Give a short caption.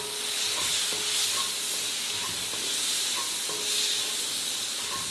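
A spatula scrapes and stirs spiced coconut and onion in a black kadai, with small clicks.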